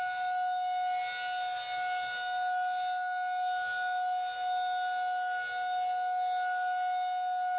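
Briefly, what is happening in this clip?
Federal Signal 2001-SRNDC rotating tornado siren sounding a steady, held tone during a test, swelling and fading as the horn turns.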